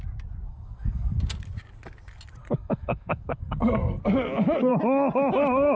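Hand-blown goose call worked fast by a hunter: a few sharp clucks about two and a half seconds in, then a loud, steady run of honks about five a second. Wind rumbles on the microphone before the calling starts.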